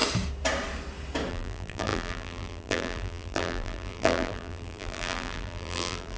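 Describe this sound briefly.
Irregular clicks, taps and light knocks of plastic parts and tools being handled during a glue repair, over a steady low hum.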